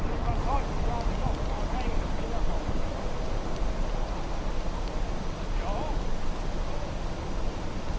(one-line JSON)
{"title": "University of Tromsø Antenna Field Station at Adventdalen, Svalbard - Adventdalen, Svalbard", "date": "2011-03-26 15:00:00", "description": "Yagis antenna array near the 3rd valley, dogsled huskies crying, snowplow, rain on snow.", "latitude": "78.17", "longitude": "15.99", "altitude": "42", "timezone": "Arctic/Longyearbyen"}